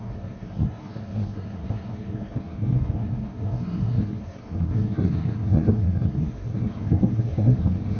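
Wind buffeting the microphone over the hiss of low surf washing onto the sand, the gusts growing stronger from about four and a half seconds in.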